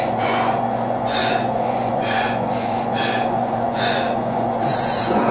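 A man breathing hard in short, forceful bursts, about one to two a second, while straining against a leg press at the point of muscular failure. Under the breaths runs the steady hum of the motorised ARX leg press, which stops a little after five seconds in.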